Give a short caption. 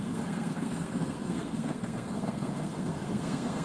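Freight train wagons, open gondola cars and a boxcar, rolling past at close range. Their wheels and bogies make a loud, steady rumble and rattle on the rails throughout.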